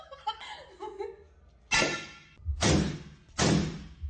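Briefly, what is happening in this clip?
Hammer blows smashing objects.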